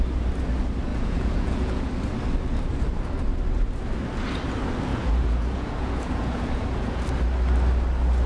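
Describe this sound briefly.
Street traffic: cars passing, a continuous low rumble of engines and tyres.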